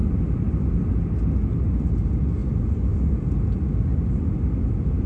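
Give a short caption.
Steady low rumble of an Airbus A319-131 heard from inside the cabin, even throughout with no distinct events.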